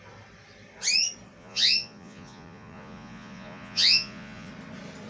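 Caged canary giving four short, loud, rising call notes, a little over a second apart, over a low steady hum.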